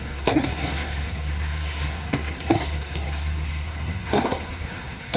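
Chopped onions and tomatoes sizzling in hot oil in a metal pot over a high flame. A slotted metal spoon stirring them scrapes and knocks against the pot about five times.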